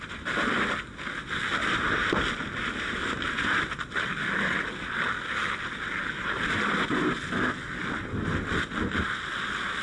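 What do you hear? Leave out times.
Fire hose nozzle flowing water from a handline: a steady rushing hiss that swells and eases, with a few knocks and thumps along the way.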